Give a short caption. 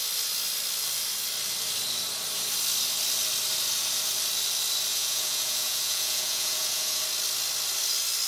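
Festool plunge-cut track saw, with its dust extractor hose attached, running steadily through a thick live-edge slab along a guide rail. This is the long mitre cut for a waterfall table edge.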